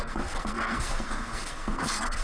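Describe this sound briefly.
Pen writing on paper on a desk: faint scratching strokes with scattered small ticks.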